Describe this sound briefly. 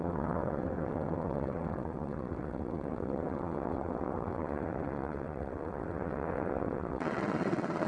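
UH-60 Black Hawk helicopter running, a steady rotor chop over turbine noise.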